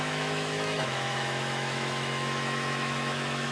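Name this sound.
race car engine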